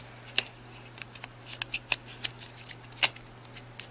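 Hands handling and opening a slim cardboard cosmetics box: scattered light clicks and taps of the cardboard, the sharpest about three seconds in, over a low steady hum.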